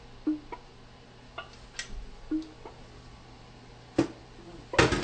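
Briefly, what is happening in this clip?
Canning-jar lids cracking with scattered sharp clicks as the hot jars of chicken cool in the opened pressure canner, the lids sealing.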